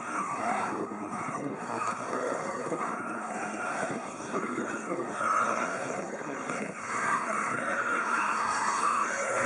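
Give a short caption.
Nitro-engined JR Vibe 90SG radio-controlled helicopter flying close by, its engine and rotor sound rising and falling in pitch as it manoeuvres.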